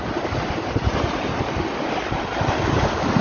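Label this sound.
ocean waves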